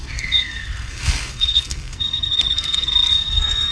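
High-pitched steady tone of a metal detector sounding over a target in the hole, a couple of short beeps at first, then held unbroken from about two seconds in. The target reads as a large piece of metal.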